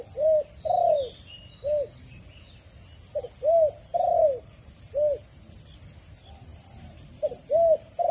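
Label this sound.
dove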